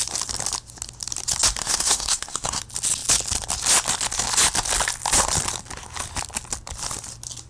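A foil trading-card pack from a 2013 Panini Prestige football hobby box being torn open, its wrapper crackling and crinkling as the cards are pulled out. The sound thins out near the end.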